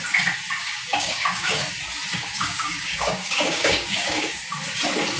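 Water running steadily from a kitchen tap, splashing irregularly into the sink, then shut off near the end.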